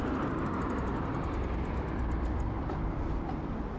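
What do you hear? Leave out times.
Steady rumble of wind and city traffic on the microphone from a moving bicycle, with the rear hub's freewheel ticking quickly as the bike coasts.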